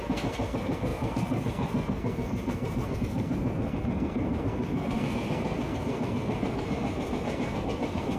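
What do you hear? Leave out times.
A passenger train running at speed, heard from an open coach door, with the steady rush and clatter of its wheels on the rails. A train on the next track passes close alongside in the opposite direction, adding to the noise.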